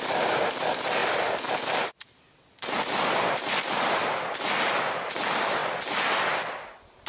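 AK-74-pattern rifle fired rapidly in semi-automatic, about three shots a second, each crack trailing off in echo. Two strings of fire with a short break a little over one and a half seconds in.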